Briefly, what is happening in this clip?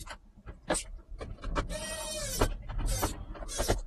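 Hands fitting an all-in-one liquid cooler's pump block onto the CPU inside a PC case: scattered clicks and knocks of plastic and metal parts.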